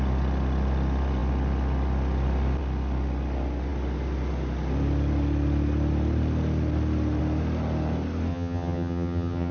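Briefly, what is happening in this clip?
150cc automatic ATV engine running under throttle.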